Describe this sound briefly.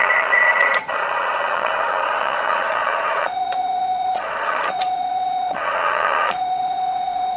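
Yaesu FT-1000MP Mark-V HF transceiver's receiver audio: band hiss through the narrow receive filter.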